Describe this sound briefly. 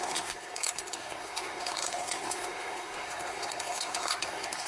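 Small screwdriver driving the screws back into a Dell Inspiron 15 5578 laptop's bottom cover: scattered light clicks and ticks of the bit and screws on the case, coming in small clusters.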